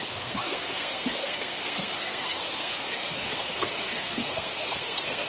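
Shallow mountain stream running over rocks: a steady, faint rushing of water.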